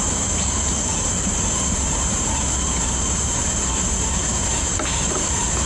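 Steady high-pitched chorus of jungle insects, a continuous shrill drone, with a single sharp click about five seconds in.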